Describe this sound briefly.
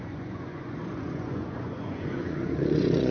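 Motor vehicle engines passing close by.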